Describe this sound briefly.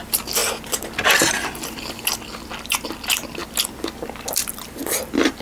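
Close-miked mouth sounds of a person eating: biting and chewing kimchi dumpling and crunchy stir-fried anchovies, with many sharp, wet clicks and crunches.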